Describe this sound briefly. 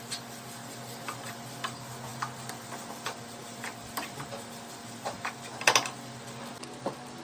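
Utensil clicking and scraping against a frying pan while stir-frying rice: irregular light clicks with a few louder knocks, over a steady low hum.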